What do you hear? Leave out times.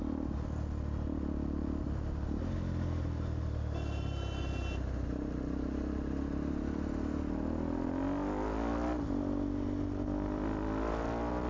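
KTM 390 Duke's single-cylinder engine running on the move.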